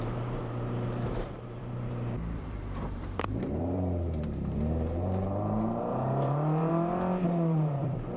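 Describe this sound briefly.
Toyota MR2 Spyder's mid-mounted 1.8-litre four-cylinder engine heard from inside the cabin while driving.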